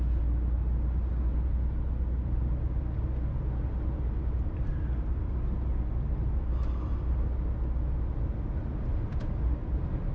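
DAF XF106 lorry's diesel engine and road noise as the truck drives along, a steady low drone. A light click about nine seconds in.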